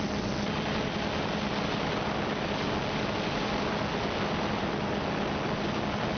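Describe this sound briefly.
DJI Phantom 2 quadcopter's electric motors and propellers, heard from the camera mounted on the drone, making a steady buzz in flight over a hiss of rushing air.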